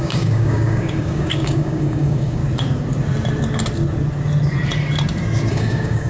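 Small metal pick clicking and scraping against a freshly cast aluminum piece as mold material is chipped off it, a handful of sharp separate clicks over a steady low hum.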